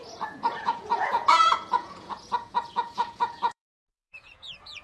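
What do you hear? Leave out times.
Domestic hen clucking repeatedly.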